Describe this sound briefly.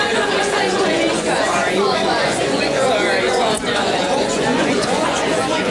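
Many people talking at once: a steady hubbub of audience chatter in a large room, with no single voice standing out.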